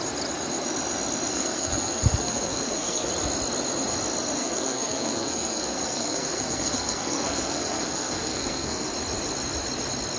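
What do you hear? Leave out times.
Insects calling in a steady, high-pitched chorus, some in continuous tones and some in quick pulses.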